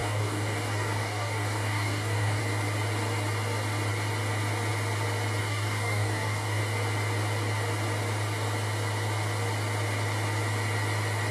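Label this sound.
lathe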